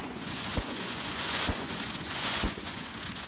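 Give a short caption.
2-inch, 50-shot fireworks cake firing.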